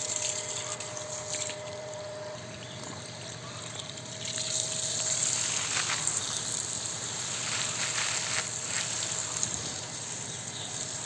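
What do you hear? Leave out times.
Water from a garden hose spraying and trickling onto plants and soil, washing off dust from a dust storm.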